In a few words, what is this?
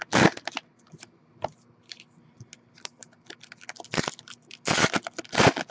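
foil wrapper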